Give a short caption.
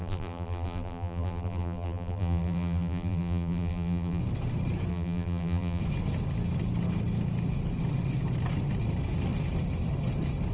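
Airbus A320 on its landing rollout heard from the cockpit.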